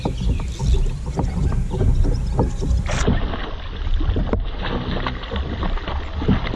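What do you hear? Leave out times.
Wind rumbling on the camera microphone, with scattered sharp clicks and the splashing of a hooked bass thrashing at the surface as it is reeled in.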